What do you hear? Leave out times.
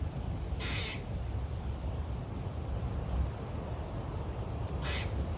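Birds calling.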